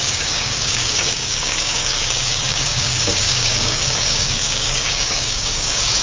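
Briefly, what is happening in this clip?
Masala-coated fish pieces sizzling in oil on a tawa, a steady hiss of frying.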